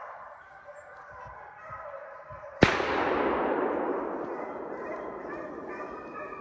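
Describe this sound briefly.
A pack of deer hounds baying and barking on a deer's trail.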